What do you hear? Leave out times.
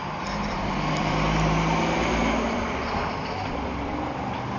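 A car driving on a city street, its engine note and road noise swelling and easing several times as it speeds up and slows.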